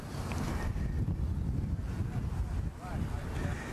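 Wind buffeting the camera microphone outdoors: a loud, uneven low rumble with no engine running.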